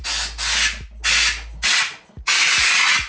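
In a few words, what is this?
spray gun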